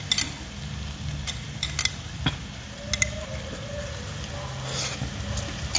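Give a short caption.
Metal chopsticks tapping and scraping against a ceramic plate: scattered sharp clicks.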